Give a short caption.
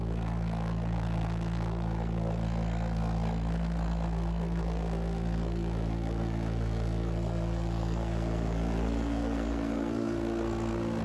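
Super Dragon 450-pound-thrust pulsejet engine running flat out.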